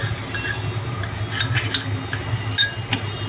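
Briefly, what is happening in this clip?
Kitchen utensils clinking.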